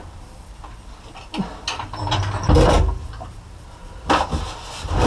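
Clunks and scrapes of a fuel tank and floor jack being handled and shifted, coming as three louder irregular bursts in the second half, the last the loudest.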